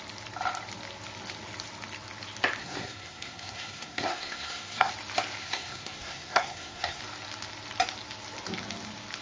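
Chopped coconut and whole spices frying in hot oil in a non-stick kadai, a steady sizzle, while a steel spatula stirs them, scraping and clicking against the pan about eight times at irregular intervals.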